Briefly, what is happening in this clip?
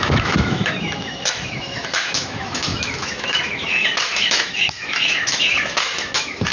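Plastic toy pistol with a working slide and shell ejection being fired again and again: a string of sharp, irregular snapping clicks as the slide cycles.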